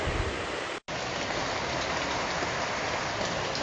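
Steady rush of fast-flowing creek water, with a brief dropout about a second in where the recording cuts.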